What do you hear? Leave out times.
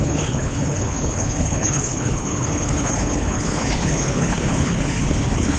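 Steady city road traffic.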